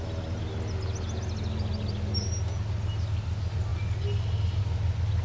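CSX freight train approaching, its lead diesel locomotive running with a steady low rumble that grows louder as it nears.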